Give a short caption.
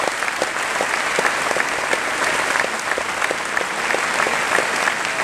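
Audience applauding, a steady dense clapping that holds throughout.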